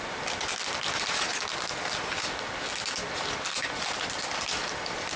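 Toy paper bank notes rustling and crinkling as they are handled, a run of short, irregular, crisp crackles.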